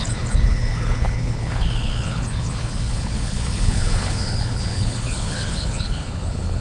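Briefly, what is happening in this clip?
A steady low rumble.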